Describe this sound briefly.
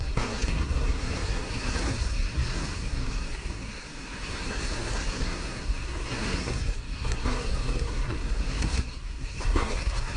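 Downhill mountain bike running fast down a dirt trail: wind rushing over the microphone and tyres rolling over the ground, with the chain and frame clattering over rough patches.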